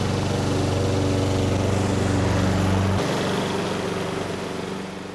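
Briggs & Stratton Quantum single-cylinder engine of a Brill Hattrick mower-scarifier running steadily, with the scarifier roller engaged. It drops abruptly about three seconds in and then fades.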